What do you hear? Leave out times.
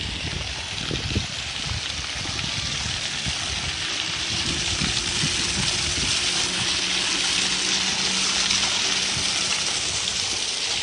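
Water rushing down a stone-walled stream channel, a steady hiss that swells.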